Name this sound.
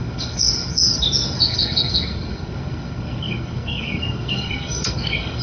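birds, folding knife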